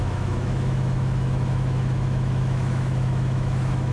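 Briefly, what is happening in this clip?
Big-block 396 Chevrolet V8 of a 1981 Monte Carlo heard from inside the cabin, running at a steady cruise with an even, constant low drone and road noise.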